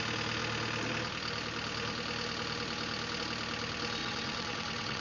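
An engine idling steadily with a rapid, even knock; its tone shifts about a second in, then holds steady.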